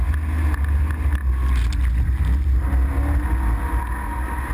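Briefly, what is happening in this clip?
Formula offroad (torfæra) buggy's engine running loudly, heard from inside the cockpit.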